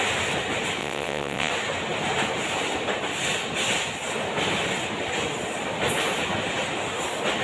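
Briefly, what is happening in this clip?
Passenger train running on a railway bridge, heard from inside the coach by an open view at the window: a steady loud rumble of wheels on rails with rapid, continuous clatter.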